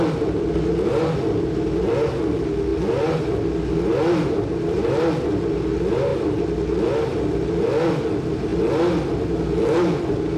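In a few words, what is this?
racing car engine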